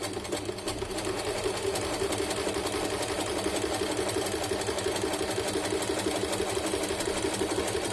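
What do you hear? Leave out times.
Usha Janome Stitch Magic electric sewing machine, run from its foot control, sewing a decorative embroidery stitch with a lengthened stitch, needle strokes in a steady rapid rhythm.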